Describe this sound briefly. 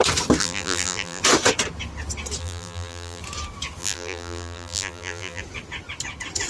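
Handling noise.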